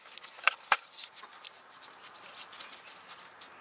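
Loose plastic gloves crinkling and rustling right at the microphone as hands work at wiring plugs in an engine bay, with a few sharp clicks in the first second.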